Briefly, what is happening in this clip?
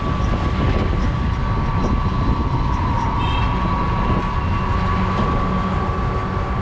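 Riding in a moving tuktuk (small three-wheeler): wind rumble on the microphone and road noise, with a steady high whine.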